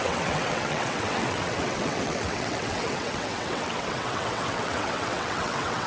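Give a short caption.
Shallow mountain stream rushing over rocks.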